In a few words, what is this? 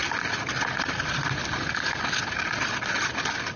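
palette knife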